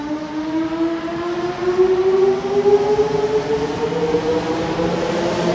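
Electric commuter train's inverter-driven traction motors whining as it pulls away, a multi-note tone rising slowly and steadily in pitch and growing louder as the train gathers speed.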